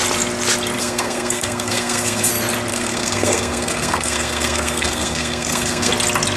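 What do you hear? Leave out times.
A steady machine hum with a constant hiss throughout, broken by a few short clicks.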